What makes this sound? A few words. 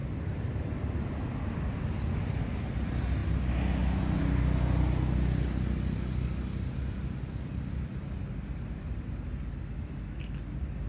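motor vehicle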